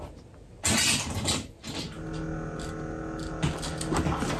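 Rustling and light clicks of small objects being handled, a short cluster about a second in, then a faint steady hum with a few small clicks.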